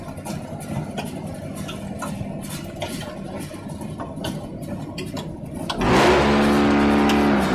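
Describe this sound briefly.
Concrete pan mixer running steadily, its blades and roller churning sand and cement with a constant rattle of grit and many small clicks.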